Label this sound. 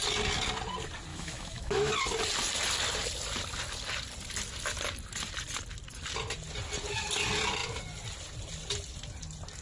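water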